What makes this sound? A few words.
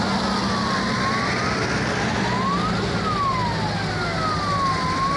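siren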